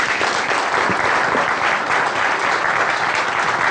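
Audience applauding steadily at the end of a talk.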